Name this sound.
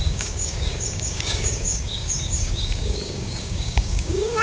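cat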